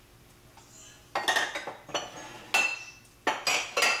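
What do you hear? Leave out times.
Dishes being put away into a cupboard: a series of sharp clinks and clatters, some ringing briefly.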